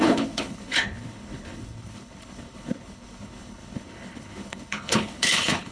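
Side panel of a desktop computer case being slid off and lifted away: two short metallic knocks about a second apart at the start, then a louder clatter of the panel being handled and set down near the end.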